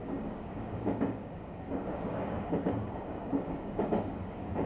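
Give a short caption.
Meitetsu 3500-series electric train running.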